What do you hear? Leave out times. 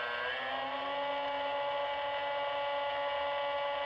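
Small model-airplane engine running steadily at high revs, a buzzing drone with a strong stack of harmonics.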